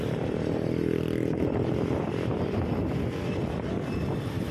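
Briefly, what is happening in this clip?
Motorcycle engine running under way through traffic, its pitch rising and falling with speed, over a steady rush of wind and road noise.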